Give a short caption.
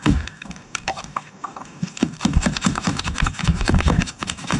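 A knife blade chopping and shaving a freshly cut wooden fork as it is whittled into a slingshot frame.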